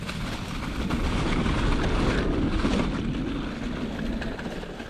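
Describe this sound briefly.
A mountain bike rolling down a steep sandy, leafy chute, its tyres churning through sand and leaves and its frame rattling and clicking.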